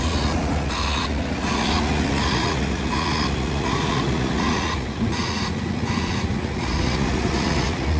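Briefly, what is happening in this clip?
A double-decker bus engine running and pulling away.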